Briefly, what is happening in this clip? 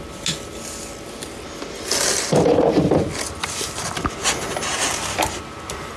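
Small clicks and clinks of metal as a Fiat 126 starter motor is worked on with pliers and turned over in the hands.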